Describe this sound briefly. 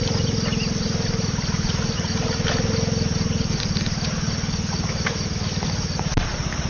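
Steady, high-pitched insect chirring, with a few sharp knocks.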